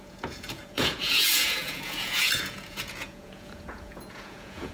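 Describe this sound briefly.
Metal spoon scraping crumbs across a metal pizza pan.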